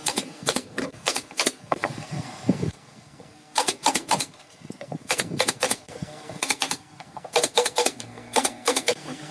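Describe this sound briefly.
Pneumatic nail gun firing nails into pine pallet boards: sharp clacks in quick runs of a few shots, with short pauses between runs.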